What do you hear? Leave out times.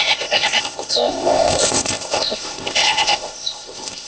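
Goats bleating: several short, quavering bleats.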